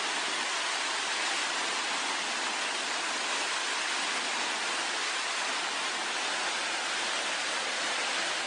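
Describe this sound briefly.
A waterfall pouring into a rocky pool.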